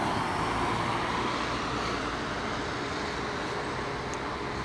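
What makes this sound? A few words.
road traffic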